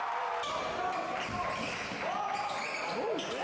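Basketball game sound in a large gym: sneakers squeaking on the hardwood court in short, pitch-bending chirps, the ball bouncing, and a steady hubbub of crowd voices.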